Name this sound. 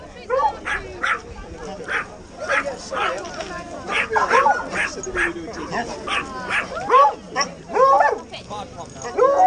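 dogs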